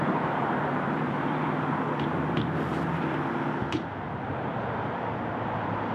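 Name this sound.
hammer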